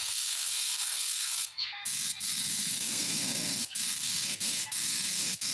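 Compressed-air spray gun with a gravity-feed cup spraying finish onto a wooden chair seat: a steady hiss that stops for a moment just before one and a half seconds in, then runs on broken by several brief cuts.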